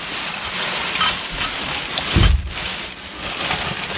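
Plastic bin bags rustling and crinkling as gloved hands rummage through them, with a dull thump about two and a half seconds in.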